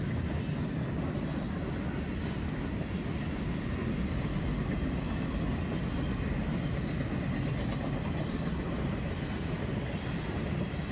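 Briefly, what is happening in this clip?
Florida East Coast Railway freight train rolling past close by at speed: a steady, loud rumble of steel wheels on the rails as autoracks, covered hoppers and tank cars go by.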